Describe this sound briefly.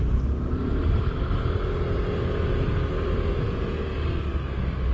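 Yamaha Neo scooter running under way in traffic, with heavy wind rumble on the helmet-mounted microphone.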